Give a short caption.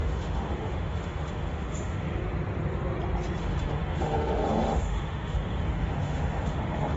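Hens in the coop giving soft, drawn-out calls as they settle.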